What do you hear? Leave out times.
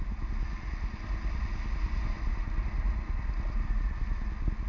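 Wind rushing over an action camera's microphone in paragliding flight.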